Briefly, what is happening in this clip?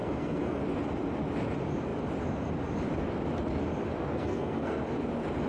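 81-717.5P metro car running at speed between stations, heard from inside the carriage: a loud, steady rumble of wheels on rail and running gear.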